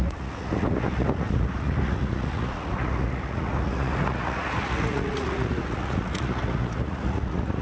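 Wind rumbling on the microphone, over the noise of road vehicles.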